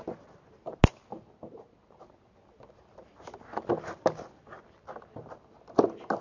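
Irregular soft thuds and rustles of feet and paws moving on a lawn, with one sharp click about half a second in.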